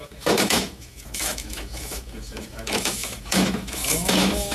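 Plastic bezel clips of a Samsung UN60FH6003F LCD TV snapping free as the front bezel is pried off the panel: a few sharp clicks, two close together about half a second in and two more near the end.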